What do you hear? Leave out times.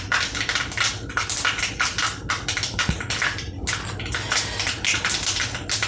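Mustard seeds spluttering in hot coconut oil in a kadai: a dense, irregular crackle of sharp little pops. This is the tempering stage, where the oil is hot enough for the seeds to burst.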